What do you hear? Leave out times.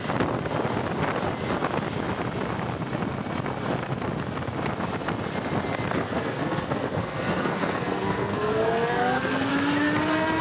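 Roadside traffic noise with people talking.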